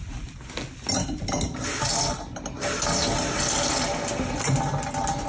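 Kitchen tap running a thin stream of water into a steel sink, steady from about two and a half seconds in. Before it, a few short clinks and knocks of metal dishes in the sink.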